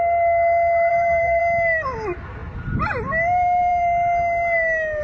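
A dog howling: one long, steady howl that drops in pitch and breaks off about one and a half seconds in, a short rising-and-falling cry about two and a half seconds in, then a second long howl that slides down in pitch at the end.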